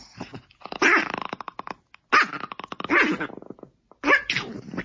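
A dog hidden under a fluffy blanket growling and barking at a hand reaching in, in about five short, rough bursts.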